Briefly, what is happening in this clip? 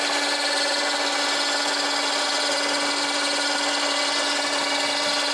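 Winch motor of a hinged-mast lowering system running steadily, a constant whine as it pays out cable and lets the mast down.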